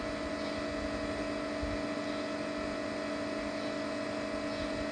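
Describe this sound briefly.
Household electric water-pump motor, switched on by its automatic controller, running with a steady hum.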